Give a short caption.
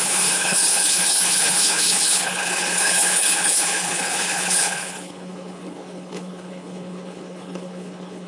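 A flexible-shaft rotary tool grinding and polishing a cast bronze wolf skull.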